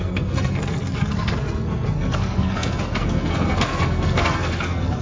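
A small steel dolly loaded with a heavy truck rear axle housing is pushed over rough dirt, its casters rattling and a loose chain clinking as it drags along. The clicks are dense and irregular, over a steady low mechanical hum.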